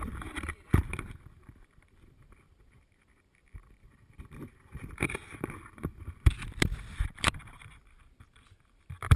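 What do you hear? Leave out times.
Wind noise and rustling on an action camera's microphone, broken by loud, irregular knocks and thumps as the camera is handled and set down.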